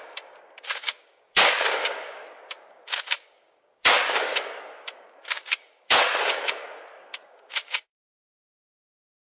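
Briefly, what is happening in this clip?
UTS-15 12-gauge pump-action bullpup shotgun firing a string of shots, with lighter clacks of the pump action between them.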